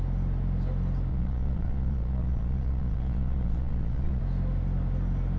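Engine of a vehicle running steadily, heard from inside it: a low hum with a regular throb and no change in pace.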